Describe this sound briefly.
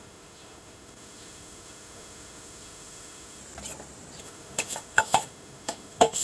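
Metal ladle clinking and scraping against a wok and a metal bowl as small fish are tipped into chili paste and stirred.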